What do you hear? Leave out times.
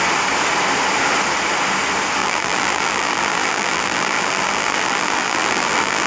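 Maruti Plastotech ring twister (yarn doubling machine) running, its many spindles spinning at speed in a loud, steady rushing whir, mostly high-pitched, with a faint low hum beneath.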